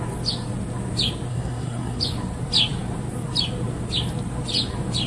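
A small bird chirping over and over: short, high chirps that fall in pitch, about one every half to one second, over a faint low hum. The sound cuts off suddenly near the end.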